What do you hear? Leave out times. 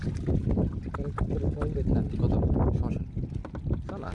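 Shallow river water splashing around people handling a cane fish basket, with wind buffeting the microphone as a low, uneven rumble. Faint voices are heard in the background.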